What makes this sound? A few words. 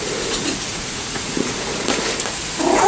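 puppy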